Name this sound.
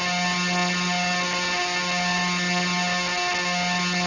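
electrical hum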